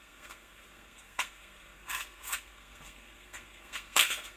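Plastic clips of a laptop's bottom case snapping loose one after another as the case is prised apart by hand: a string of sharp clicks and snaps, the loudest near the end.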